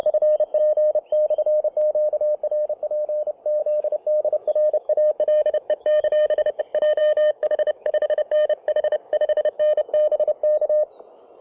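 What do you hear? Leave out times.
Morse code (CW) beeps from a homemade 1 W amateur radio transceiver.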